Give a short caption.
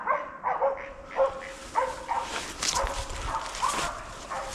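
Pack of hunting dogs baying at a bear some way off, many short barks in quick succession without pause.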